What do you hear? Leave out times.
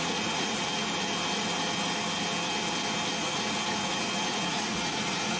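Electric stand mixer running with its balloon whisk, beating egg yolks into whipped egg whites for a sponge batter.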